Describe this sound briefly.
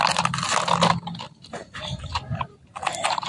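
Plastic toy excavator bucket scraping and crunching through loose gravel and small stones, pushed by hand.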